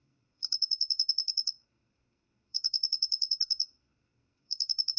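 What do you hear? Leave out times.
Male Loxoblemmus doenitzi (모대가리귀뚜라미) cricket singing at 29 °C.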